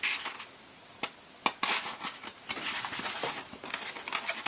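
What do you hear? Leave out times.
Paper pages of a paperback colouring book being handled and turned: soft rustling with a few sharp ticks.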